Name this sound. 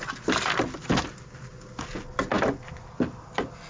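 hammer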